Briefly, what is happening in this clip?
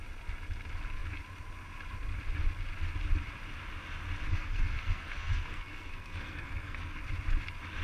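Wind buffeting a helmet camera's microphone on a fast mountain-bike descent, with tyres crunching over loose gravel and occasional knocks from the bike over bumps.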